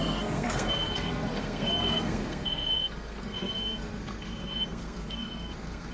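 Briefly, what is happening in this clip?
Engines of a farm tractor and a Cat backhoe running under load as the backhoe pulls the tractor out of the mud, with a backup alarm beeping at a steady repeating pace.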